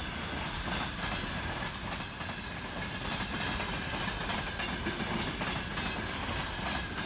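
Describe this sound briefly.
Freight train of container flat wagons rolling past close by: a steady, loud clickety-clack of wheels over the rail joints, with a thin high tone running above it.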